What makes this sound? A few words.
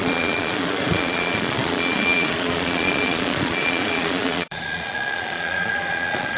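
maintenance machine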